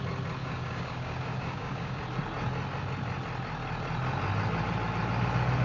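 Ford 7.3L Power Stroke turbo-diesel V8 running at low revs as the truck crawls over a rock obstacle. It gets louder over the last two seconds as it pulls harder over the crest.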